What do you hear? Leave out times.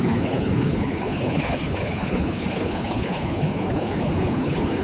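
River rapids: water rushing steadily over boulders and through small cascades in a rocky gorge.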